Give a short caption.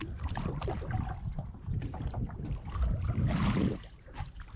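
A hooked redfish splashing at the water's surface beside the boat in irregular bursts as it is reeled in and grabbed by hand, with wind rumbling on the microphone throughout.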